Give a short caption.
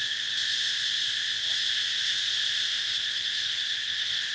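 A steady, unbroken high-pitched chorus of insects shrilling, with no breaks or changes in level.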